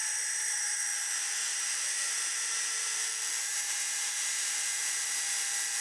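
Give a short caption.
Angle grinder with an abrasive cut-off disc cutting through steel threaded rod.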